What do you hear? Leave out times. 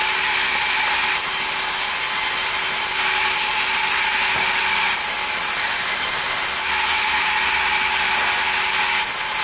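Large vertical band saw running with a steady high whine while it rips timber into boards, the cutting hiss over the whine.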